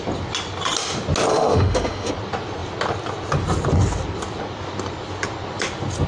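Scattered light clicks and knocks of submersible pump parts being handled: impellers and bowls fitted onto the pump shaft of a V3 stage stack, and a flat metal gauge strip slipped into the gap to check it.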